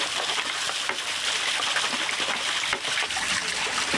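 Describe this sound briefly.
Sauce sizzling and bubbling in a frying pan over a wood fire: a steady hiss with many small pops and crackles.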